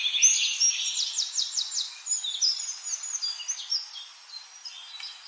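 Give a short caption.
Songbirds singing in a forest.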